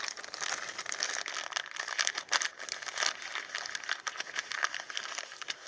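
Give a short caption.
Crinkling and tearing of a foil blind-bag wrapper as it is handled and opened. It comes in two long stretches, with a few short crackles between.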